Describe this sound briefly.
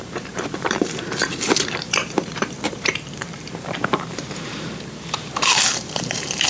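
Close-miked chewing and biting of fried food, soft potato wedges and crisp-battered tulip-cut fried chicken drumsticks, with wet mouth clicks throughout.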